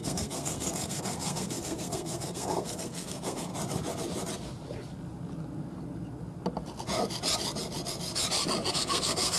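Steel chisel being rubbed back and forth on a flat whetstone by hand, a fast, even run of scraping strokes. The strokes stop for about two seconds around the middle, then start again and grow louder near the end.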